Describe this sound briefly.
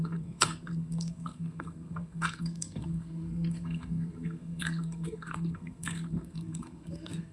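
Close-up chewing and biting of a BBQ Polish sausage sandwich: soft bites into the bun and sausage with many short wet mouth clicks and smacks.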